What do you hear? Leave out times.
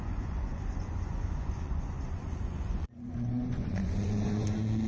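Rally car engine and tyre noise as a car runs along the road.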